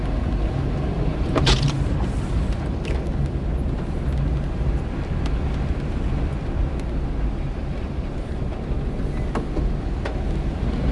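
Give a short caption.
Car driving slowly on wet, puddled streets, heard from inside the cabin: a steady low engine hum and tyre noise.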